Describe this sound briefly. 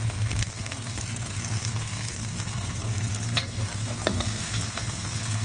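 Chicken hearts, gizzards and liver sizzling in oil in a pan as they are stirred.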